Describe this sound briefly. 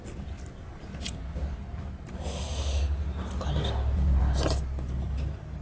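Mukbang eating by hand: fingers working rice and curry on a steel plate.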